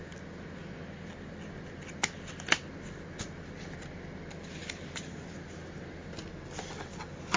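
A plastic phone case and packaging tray being handled: a few sharp light clicks and taps spread out, the loudest near the end, over a steady low hum.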